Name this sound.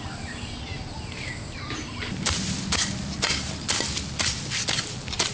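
knife chopping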